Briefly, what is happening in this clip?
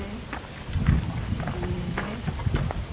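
Uneven low rumble of wind on the microphone.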